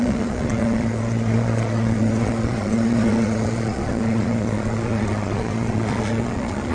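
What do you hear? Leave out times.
A steady low machine hum with a constant drone-like pitch, over the general background noise of a large hall.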